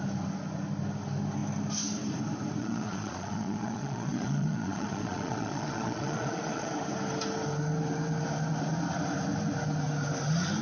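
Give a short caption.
Modified 4x4's engine running at low revs while the vehicle crawls over boulders, the revs rising and falling gently with the throttle. A few sharp knocks come through.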